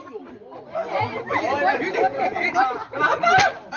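Voices of actors speaking and calling out on stage, with one sharp crack a little over three and a half seconds in.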